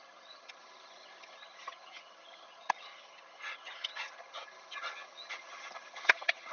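Dog panting in quick, short breaths as it plays, starting about halfway through, with a few sharp clicks, the loudest near the end.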